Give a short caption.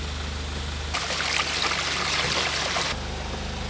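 Live fish thrashing in a plastic tub of water, splashing and sloshing in two loud bursts with scattered sharp slaps in between, over a steady low hum.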